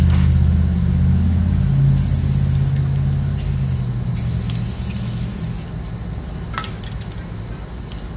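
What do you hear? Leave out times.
Aerosol spray paint cans hissing as paint is sprayed onto the surface of a tub of water for hydro dipping.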